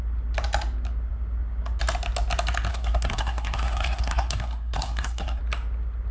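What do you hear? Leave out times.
Computer keyboard typing: bursts of quick keystrokes broken by short pauses, over a steady low hum.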